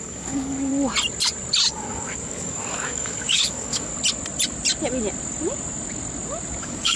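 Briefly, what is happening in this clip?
Insects, likely crickets, droning in one steady high-pitched tone.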